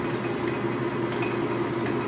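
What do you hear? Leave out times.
A few light knocks.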